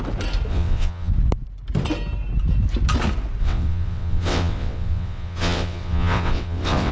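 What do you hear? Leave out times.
Scrap metal crashing and clanking again and again over the steady drone of a heavy diesel engine, as at a scrapyard material handler working the pile.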